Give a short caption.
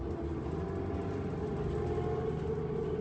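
2005 New Flyer D40LF transit bus under way, heard from inside the passenger cabin: its Cummins ISL diesel and ZF Ecomat automatic transmission give a steady drone with a few held tones.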